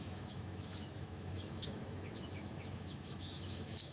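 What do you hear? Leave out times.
Blood-breasted flowerpecker (cabe gunung) giving sharp, high-pitched chips and short twittering runs.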